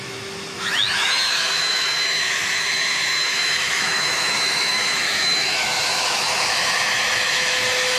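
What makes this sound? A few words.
router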